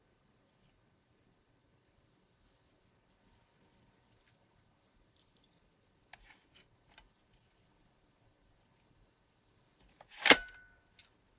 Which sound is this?
reading software off of DVD, hard drive noises, light fan noises, mouse clicks
Inserting, reading, launching a program, and ejecting a DVD-R in a USB disc drive (repackaged "hp DVDRAM GU90N" laptop drive) with the occasional rumble of a 2TB 7200RPM internal hard drive (in an enclosure) and mouse clicks. computer fan may be audible in background. Contains seek noises.
recorded on Blue Yeti in omnidirectional mode and denoised in RX 8 (drive whine re-enhanced though as noise removal made it quieter)
Labels added to audio in FL Studio Edison
cd, cd-r, cdr, cd-rom, cdrom, click, computer, denoised, disc, disc-drive, disk, disk-drive, drive, dvdr, fan, hard-drive, hdd, hp, motor, mouse, mouse-click, vibrating, yeti